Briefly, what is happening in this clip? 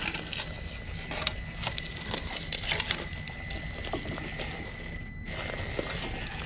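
Traxxas TRX-4M Bronco RC crawler's small electric motor running with a thin, steady high whine, under scattered cracks and clicks as its tires crunch over splintered wood and debris.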